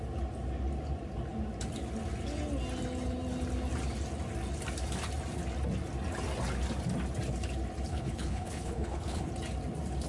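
Kitchen tap running a thin stream into a metal sink and a large pot while it is scrubbed with a sponge, with occasional knocks of the pot against the sink.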